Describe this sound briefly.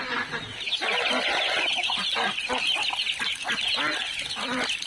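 A flock of farm poultry clucking and calling, with many short calls overlapping.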